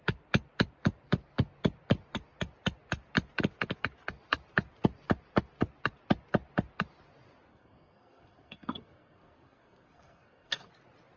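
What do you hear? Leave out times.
Hatchet chopping a dried pear branch against a log chopping block.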